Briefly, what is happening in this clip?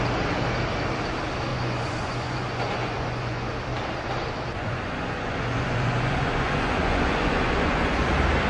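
City street traffic with diesel bus and other vehicle engines running.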